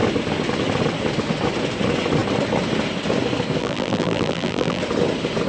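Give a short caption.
Newtec Celox-P-UHD optical potato sorting machine running: conveyor belts and motors with a steady dense clatter of small potatoes tumbling off the belt ends.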